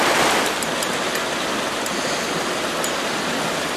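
River water rushing over riffles, a steady even rush. It is louder for the first half-second, then settles.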